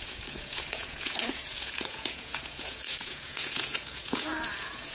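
Black plastic wrapping crinkling and crackling as hands unwrap a boxed phone. The crackles come in an irregular run, with a sharper one about three seconds in.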